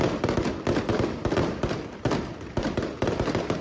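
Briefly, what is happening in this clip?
Aerial fireworks display by La Rosa International Fireworks.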